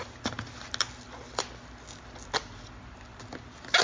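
Metal staples being pried out of a corrugated cardboard box flap with a staple puller: a string of sharp metallic clicks and snaps at uneven intervals, the loudest about four seconds in.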